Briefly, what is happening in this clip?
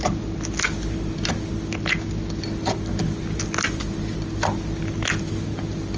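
Slime being peeled out of a silicone mold and handled.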